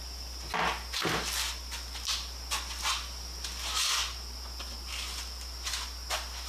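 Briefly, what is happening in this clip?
Scattered light clicks and knocks of gloved hands handling a glass jar and small tools on a wooden toolbox lid, over a steady high whine.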